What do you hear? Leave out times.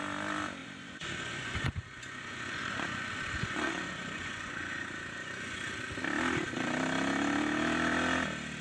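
Dirt bike engine revving up and down as it is ridden along a rough trail, with the pitch climbing through gear changes and a few sharp knocks.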